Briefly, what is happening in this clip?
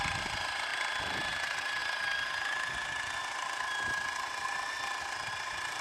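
Handheld electric sewing machine running continuously as it stitches the seam joining two rolls of hybrid turf: a steady high whine that wavers slightly in pitch, with a few dull knocks from handling.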